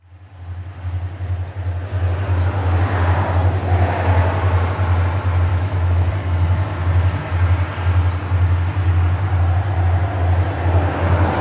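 Diesel locomotives CLF3, 602, S311 and CLP12 heading a grain train, their engines giving a deep, pulsing throb as they approach. The sound cuts in about half a second in and grows louder over the next two seconds.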